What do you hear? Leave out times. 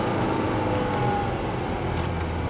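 Volkswagen 1.9 TDI turbodiesel engine running under load while driving, heard from inside the cabin with road noise.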